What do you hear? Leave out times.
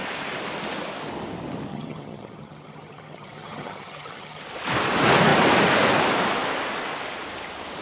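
Small sea waves breaking and washing up a sandy beach.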